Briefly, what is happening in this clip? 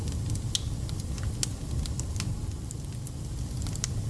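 Wood fire burning in a fireplace: a steady low rumble with frequent sharp crackles and spits from the burning logs.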